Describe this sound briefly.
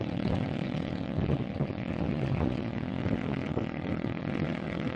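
Motorcycle engine running at a steady cruise while riding along a road, with wind and road noise.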